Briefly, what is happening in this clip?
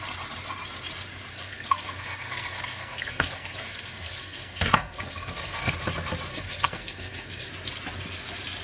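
Kitchen tap running into a stainless steel sink while a bristle bottle brush is rinsed and rubbed under the stream.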